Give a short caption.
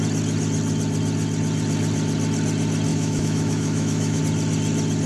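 Steady drone of an aircraft's engine: a low hum made of several even tones, with a faint hiss above it, unchanging throughout.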